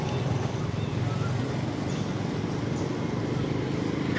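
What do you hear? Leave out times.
Steady low motor hum, with a few sharp clicks scattered through it.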